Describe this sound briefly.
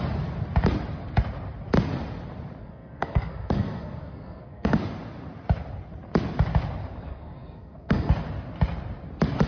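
Fireworks finale.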